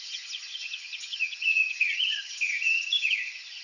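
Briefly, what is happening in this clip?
Forest ambience.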